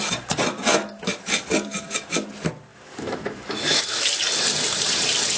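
Scales being scraped off a whole flounder in quick strokes, about five a second. About three and a half seconds in, a tap starts running, water splashing onto the fish in a stainless-steel sink.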